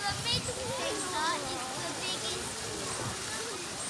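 Distant voices of people at the enclosure, with several short, high chirping calls and a faint trickle of running water.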